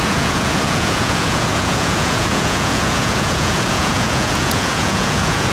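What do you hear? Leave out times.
Steady rushing noise of a large river waterfall and the rapids above it, even and unbroken.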